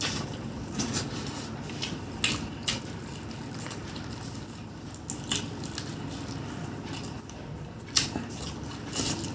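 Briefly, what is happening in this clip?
Close-miked eating sounds of a man eating chicken biryani by hand: wet lip smacks and chewing clicks scattered throughout.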